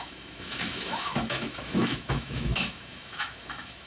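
A few faint, irregular taps and light knocks from small things being handled and set down on a desktop while crumbs are brushed up by hand.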